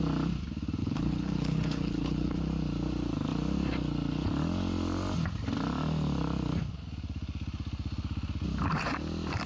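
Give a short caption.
KTM 350 EXC-F four-stroke single-cylinder enduro engine running at low revs.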